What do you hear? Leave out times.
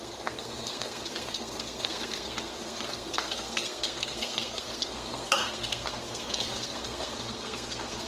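Chopped garlic and cumin seeds sizzling in hot oil in a kadai.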